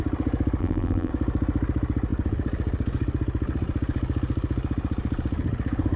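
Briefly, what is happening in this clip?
KTM enduro dirt bike engine running at low, fairly even revs as the bike works slowly over rocky singletrack, heard from the rider's helmet camera.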